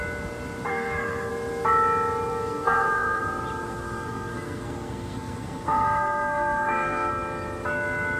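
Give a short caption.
Schulmerich carillon clock chimes ringing.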